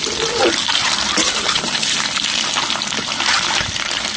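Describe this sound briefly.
Eggs frying in mustard oil in a kadai.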